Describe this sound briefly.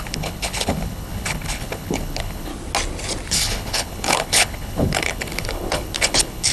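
Small scissors cutting through folded paper in a series of faint, short snips.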